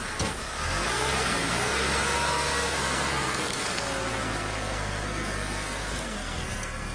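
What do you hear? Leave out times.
Timberjack 240C skidder's diesel engine running steadily.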